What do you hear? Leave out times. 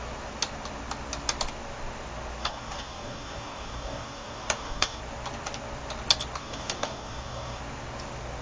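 Computer keyboard typing: irregular short runs of keystrokes with pauses between them, over a faint steady low hum.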